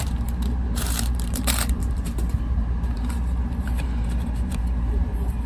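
Hands handling packaging and a small item: soft rustling with a couple of short clicks about one and two seconds in, over a steady low hum.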